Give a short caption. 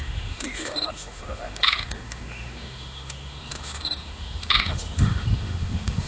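Outdoor football pitch sound.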